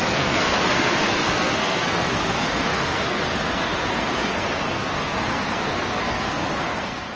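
Steady, even hiss with no other sound in it. It fades out shortly before the end.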